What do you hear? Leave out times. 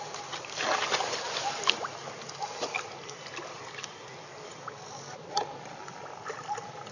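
Water sloshing and splashing around macaques swimming and wading, with many small drips and splashes.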